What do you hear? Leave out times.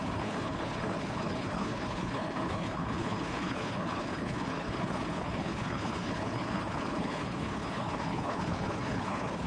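Helicopter engine and rotor noise in flight: a steady, unbroken drone with a thin high whine running through it.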